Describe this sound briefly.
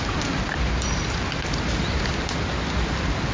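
A cord being wound and pulled tight around a raw pork leg gives small irregular clicks and rustles over a steady outdoor hiss.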